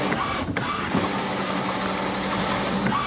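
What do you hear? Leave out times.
Inkjet printer running faintly, giving three short motor whirs that rise and fall in pitch.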